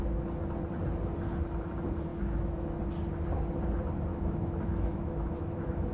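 Onboard running sound of a Hitachi-built Tokyo Monorail Series 1000 car with resistor control, cruising at a steady speed. It is a deep rumble from the rubber tyres on the concrete beam, with a hum held at one pitch.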